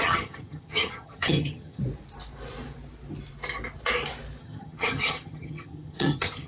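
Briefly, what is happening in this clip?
Forks and spoons clinking and scraping against metal plates during eating, in irregular short clinks and scrapes.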